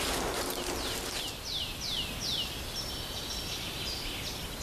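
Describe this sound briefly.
A songbird singing.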